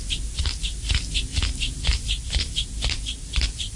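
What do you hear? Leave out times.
Hands massaging the sole of a cream-slick bare foot, knuckles and a wooden reflexology stick pressing and grinding into it.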